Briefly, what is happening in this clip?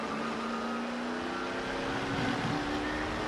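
Slot car's small electric motor whining, heard from a camera mounted on the car, its pitch rising and falling as the car speeds up on the straights and slows for the turns, over a steady rushing noise of the car running along the track.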